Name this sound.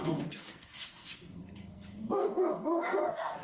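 dog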